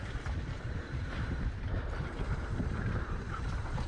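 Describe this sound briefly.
Wind rushing over the microphone and knobby tyres rumbling on loose, packed dirt as a Santa Cruz V10 downhill mountain bike runs fast down a jump line, with a few sharp clatters from the bike over bumps.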